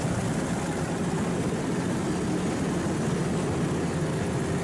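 Kubota DC-105X combine harvester running steadily as it cuts rice, its diesel engine and threshing machinery heard close up from on board as a loud, even drone with a low hum.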